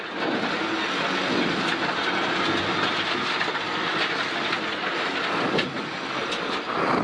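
Inside a rally car's cabin at speed on a gravel road: loud engine and tyre noise with a dense gravel rumble, and sharp clicks of stones striking the car's underside.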